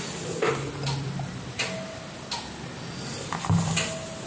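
Handling noise from a plastic squeeze bottle and cotton swab: about six light, irregular clicks and taps, the sharpest at the very start and a duller knock near the end.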